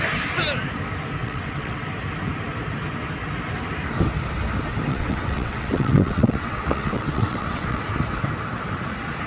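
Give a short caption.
Steady road and engine noise heard inside a moving car at highway speed.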